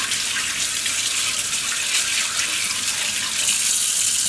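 Kitchen tap running steadily, the stream splashing onto a plastic computer-mouse cover held and rubbed under it in the sink.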